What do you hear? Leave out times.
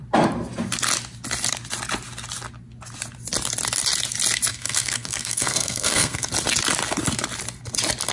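A cardboard trading-card blaster box torn open.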